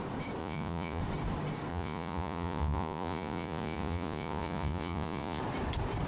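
An insect chirping in a steady run of short high chirps, about four a second, with a brief pause about two and a half seconds in.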